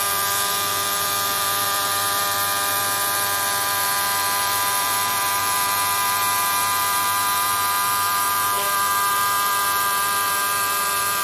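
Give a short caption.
Vertical CNC turning lathe running with a steady mechanical hum and whine of several fixed tones.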